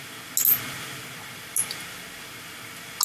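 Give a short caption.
Computer mouse clicks while selecting and placing a part on screen.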